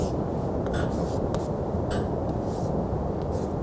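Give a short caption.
Chalk drawing and writing strokes on a chalkboard: a run of faint short strokes at irregular intervals, over steady low room noise.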